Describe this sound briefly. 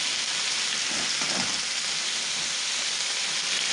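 Chopped vegetables and meat frying in a pan on a wood stove's hotplate.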